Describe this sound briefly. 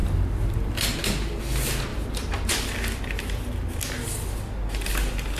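Hands moving and sorting objects on a tabletop: irregular rustles and light clicks, some sharper than others, over a low steady hum.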